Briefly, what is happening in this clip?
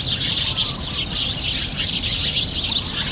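Dense, unbroken chorus of high-pitched chirping from birds and insects, with no pauses.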